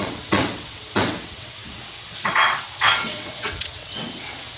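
Steady high-pitched chirring of insects, with a few sudden knocks and clinks of handled objects; the loudest clink comes about two and a half seconds in.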